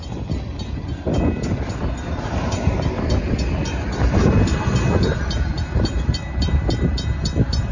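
Union Pacific work train's cars rumbling and clattering over a grade crossing, loudest about halfway through as the last car passes, then moving off. Over it the crossing's RACO mechanical bell rings steadily at about four to five strokes a second.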